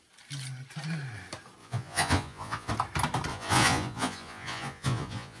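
Sheet-metal desktop computer case knocking and clattering as its power supply unit is worked loose and pulled out by hand. There are a series of sharp knocks, the loudest about three and a half seconds in.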